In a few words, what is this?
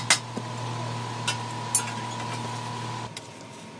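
hammer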